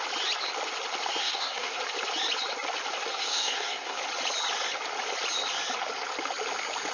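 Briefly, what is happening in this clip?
River water rushing and splashing over rocks in a shallow rapid.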